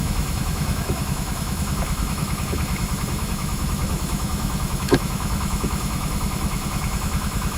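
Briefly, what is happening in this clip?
A low, steady, engine-like rumble, like an idling motor.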